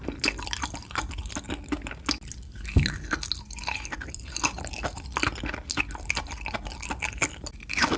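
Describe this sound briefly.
Close-miked chewing of kohakutou, Japanese crystal jelly candy: its sugar-crystal crust cracks and crunches over the soft agar jelly inside, in a steady run of crisp crackles.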